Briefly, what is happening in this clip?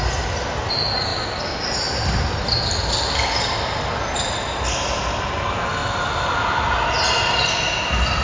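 The echoing hubbub of a large gym: balls thumping on the hardwood floor, repeated sharp knocks, short high squeaks, and voices in the background.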